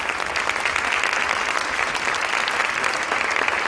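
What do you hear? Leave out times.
Audience applauding.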